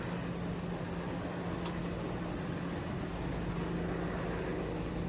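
A large mass of honeybees humming in a steady low drone while being shaken into a hive box, with night crickets chirping steadily and high above it.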